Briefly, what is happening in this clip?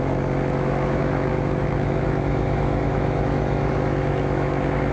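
Aerolite 103 ultralight's engine running steadily as the aircraft rolls on a grass runway.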